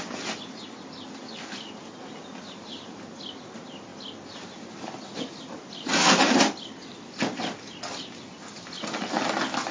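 A horse nosing and pushing a collapsible fabric bin: the fabric rustles and flaps in a few bursts, loudest about six seconds in. Small birds chirp faintly throughout.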